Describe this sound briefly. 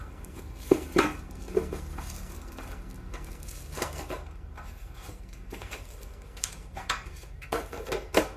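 Paper leaflets, cardboard boxes and plastic wrapping being handled while hair clipper packaging is unpacked: irregular crinkles, rustles and sharp clicks.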